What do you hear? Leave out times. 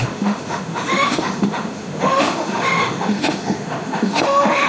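Kitchen knife chopping garlic on a wooden chopping board.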